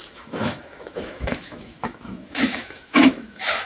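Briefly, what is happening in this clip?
A spoon stirring and scraping chopped vegetables in a frying pan, with scattered clinks and knocks of utensils and dishes.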